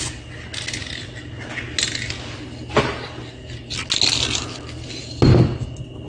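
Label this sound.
spray paint can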